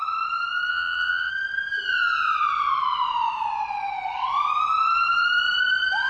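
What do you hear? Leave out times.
Ambulance siren wailing.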